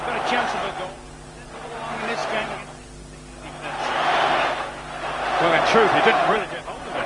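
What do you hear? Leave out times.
Stadium football crowd singing and chanting in celebration of a goal just scored.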